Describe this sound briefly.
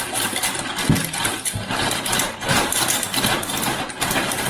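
Corn flakes poured from the box's plastic inner bag into a bowl of milk.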